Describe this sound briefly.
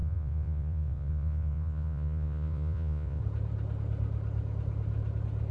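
Light aircraft's piston engine and propeller, heard from inside the cockpit, running as a steady low drone while the plane is on the ground after landing.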